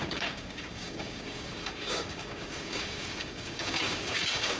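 Steady running noise inside a ferry on a rough crossing, with three sharp knocks: one about half a second in and two close together near the end.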